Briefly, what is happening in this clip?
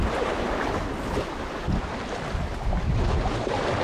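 Wind buffeting the microphone over sea waves washing and splashing against concrete breakwater blocks.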